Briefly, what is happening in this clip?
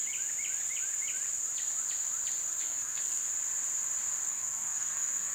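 Outdoor insect chorus.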